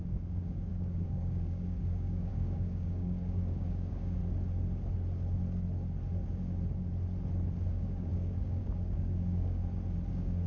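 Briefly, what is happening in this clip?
Suzuki DF20A four-stroke outboard motor running steadily under way, pushing a small aluminium boat, heard from aboard the boat.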